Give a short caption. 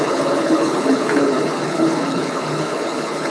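Steady hum and hiss of a running machine.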